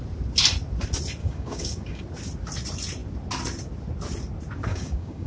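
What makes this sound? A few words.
footsteps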